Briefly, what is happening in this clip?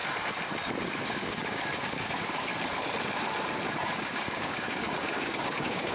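Fowler BB1 steam ploughing engine running as it works its plough cable, a steady dense mechanical clatter and rush of working steam machinery.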